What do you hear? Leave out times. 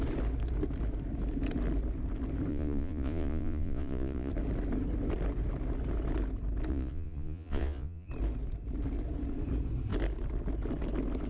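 Wind rushing over the microphone of a bike-mounted action camera on a downhill mountain bike at speed. The bike rattles and clatters continuously as its tyres run over rough dirt, with many small knocks from the bumps.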